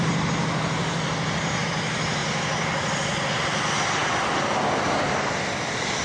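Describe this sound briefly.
Dassault Falcon 7X business jet taxiing on its three Pratt & Whitney Canada PW307A turbofans: a steady rush of jet noise with a thin high whine.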